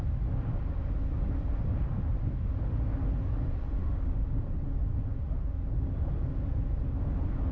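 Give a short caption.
Wind buffeting the microphone over the steady low rumble of a ferry under way.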